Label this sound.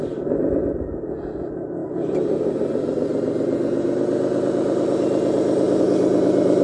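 RC truck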